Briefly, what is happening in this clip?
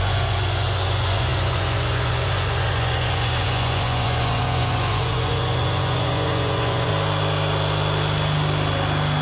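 Porter-Cable corded jigsaw running steadily, its blade sawing through the plastic top of a 55-gallon drum.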